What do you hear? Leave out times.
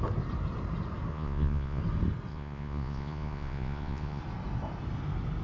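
A steady low rumble, with a few faint small splashes and drips of water as cupped hands scoop in a shallow puddle.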